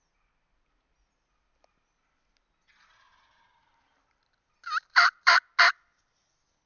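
Male wild turkey gobbling once, loud: a quick rattling run of four notes lasting about a second, a little past the middle. A faint call comes a couple of seconds before it.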